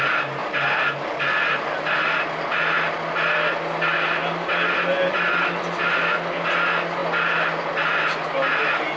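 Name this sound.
bus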